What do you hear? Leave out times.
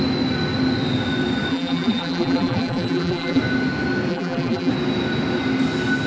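Taiwan Railways E1000-series push-pull Tze-Chiang express rolling into the station: a steady low rumble of the carriages over the rails, with high-pitched squeals that come and go and waver in pitch as the train slows.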